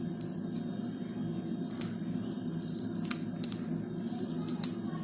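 Soft squeezing of a plastic piping bag as meringue is piped onto chocolate, over a steady low hum of room noise, with a few faint clicks and one sharper tick near the end.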